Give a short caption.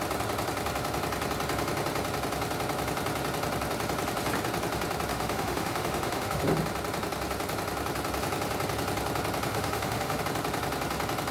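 CNY E900 portable computerised embroidery machine stitching a test design: a fast, steady needle clatter.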